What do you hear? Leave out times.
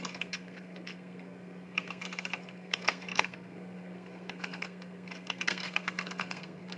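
Typing on a backlit Leaven mechanical keyboard.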